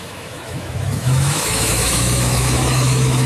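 A van driving past close by: engine hum and tyre noise that build up from about a second in and stay loud as it goes by.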